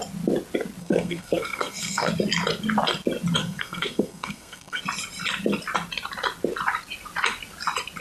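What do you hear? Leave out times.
Close-miked chewing of imitation crab sticks (surimi), a long run of small mouth clicks and smacks as the soft pieces are chewed.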